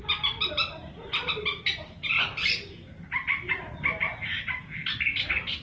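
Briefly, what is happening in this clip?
Caged long-tailed shrike (cendet) singing without a break.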